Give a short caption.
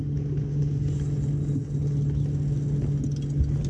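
A boat motor runs at a steady pitch with a constant hum.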